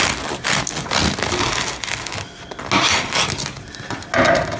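A knife sawing through the crust of a sourdough boule: rasping, crackling back-and-forth strokes, with two sharper, louder strokes about three and four seconds in.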